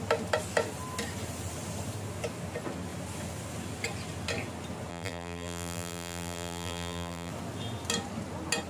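Metal spatula tapping and scraping on a flat iron tawa while mashing and stirring a frankie's masala filling, over a steady sizzle from the hot griddle. A quick run of about five taps at the start, then scattered taps through the rest.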